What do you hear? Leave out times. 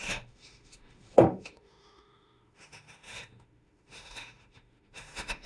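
Hand carving gouge shaving basswood: a series of short, quiet scraping cuts.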